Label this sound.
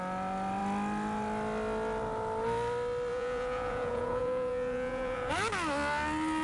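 motorcycle engine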